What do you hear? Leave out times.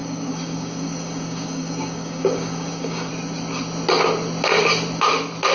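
A steady low hum.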